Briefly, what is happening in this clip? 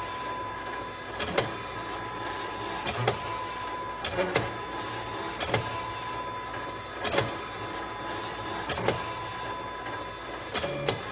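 Silhouette Cameo cutting machine working as a pen plotter: its motors run with a steady whine while the carriage draws lines.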